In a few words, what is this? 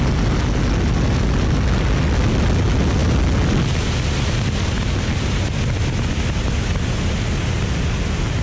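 car engine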